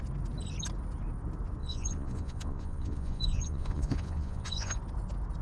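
Light clinking and rattling of the carport's painted metal pole ribs as they are lifted and swung into place, over a steady outdoor rumble. A short high chirp recurs about every second and a half.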